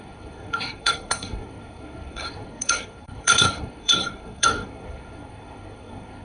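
Metal spoon clinking against a ceramic bowl about nine times, the clinks ringing briefly at the same pitch, loudest around the middle, as chili sauce is scraped out.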